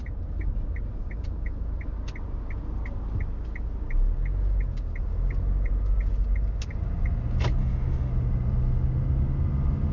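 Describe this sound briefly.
A moving car's engine and road noise as a steady low rumble.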